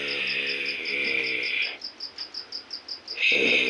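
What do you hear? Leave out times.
Crickets chirping steadily in a fast pulsing trill.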